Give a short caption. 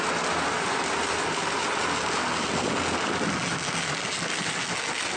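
An engine running steadily.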